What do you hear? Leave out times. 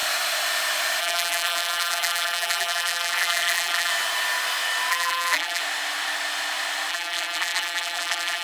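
Router spindle of a Lee Hyun multi wood machine running at speed and cutting a slot in a wooden board: a steady high whine with hiss.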